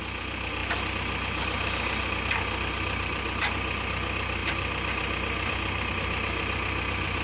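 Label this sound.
backhoe loader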